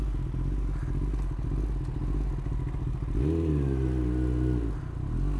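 Kawasaki ZX-10R's inline-four engine running while the bike is ridden, heard from the rider's seat; a held pitched note stands out for about a second and a half in the middle.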